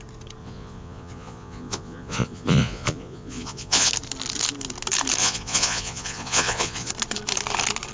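Foil wrapper of a football card pack crinkling and tearing as it is ripped open, for about four and a half seconds. A few sharp clicks and knocks of handling come before it and near the end.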